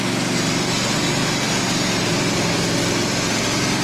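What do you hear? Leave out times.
Wood-Mizer LT15 band sawmill running steadily, its band blade cutting through a maple log.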